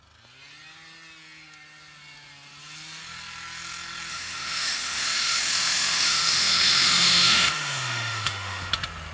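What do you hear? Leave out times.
A 1969 Ski Daddler Super Twin snowmobile's Hirth 634cc two-stroke twin engine, running on both cylinders under a rider.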